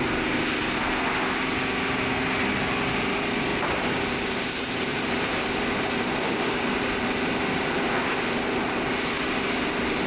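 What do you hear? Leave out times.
WashTec SoftCare 2 Pro rollover car wash running its high-pressure stage: water hissing from the side and wheel high-pressure nozzles over a steady hum from the machine's pump and drive motors.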